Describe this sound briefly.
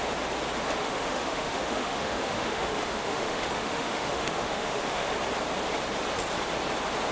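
Steady, even hiss of background recording noise.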